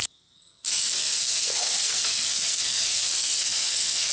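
Kachori deep-frying in hot oil in a kadai, a steady sizzle, broken by about half a second of silence shortly after the start.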